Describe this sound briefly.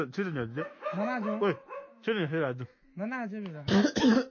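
A young man's voice making drawn-out, wordless sounds whose pitch swoops up and down.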